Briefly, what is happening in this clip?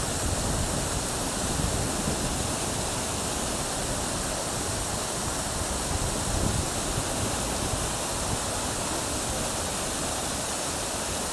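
Revson Fountain's water jets splashing steadily into the pool, a continuous rush of falling water. Low rumbles swell under it a few times.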